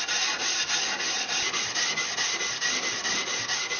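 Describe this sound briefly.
A wooden hammer handle being sanded.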